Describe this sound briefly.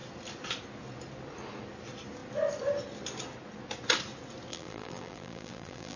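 Small clicks and taps of hard plastic fishing-float parts being handled and fitted together on the line.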